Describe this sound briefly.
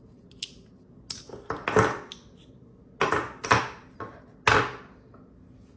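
Lautie Shuffle v3 metal fidget slider snapping back and forth under a finger.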